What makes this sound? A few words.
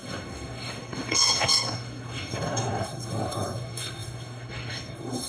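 dog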